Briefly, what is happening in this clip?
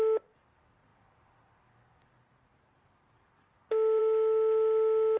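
Telephone ringback tone of an outgoing call.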